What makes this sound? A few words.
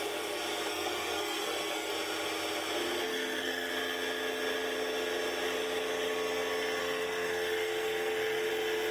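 CNC mill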